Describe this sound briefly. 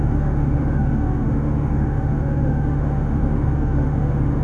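Tecnam Astore's Rotax 912 flat-four engine and propeller running steadily at low power during the landing rollout, heard from inside the cockpit.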